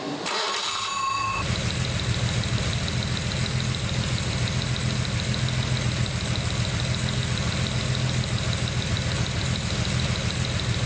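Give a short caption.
Freshly rebuilt Jaguar E-type 4.2-litre straight-six with triple SU carburettors: a few clicks.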